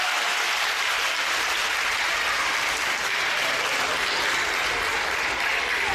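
An audience applauding: dense, steady clapping from a large crowd.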